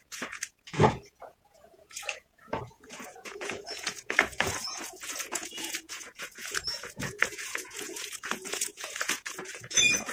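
Hands squeezing and kneading a wet clay paste in a steel plate, making faint, irregular squelches and crunches. One stroke about half a second in is louder than the rest.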